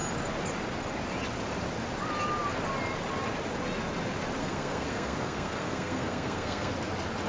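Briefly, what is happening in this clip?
Steady, even rushing background noise of the road-traffic kind, with a few faint brief tones over it and no clear speech.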